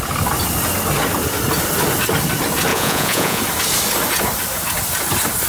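Saddle-tank steam locomotive running slowly past: steady hissing of steam with irregular clanks and clicks from its wheels and motion on the rails.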